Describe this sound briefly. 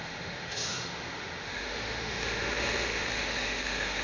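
New Holland T6080 tractor's six-cylinder diesel engine running steadily while pulling a Major slurry tanker.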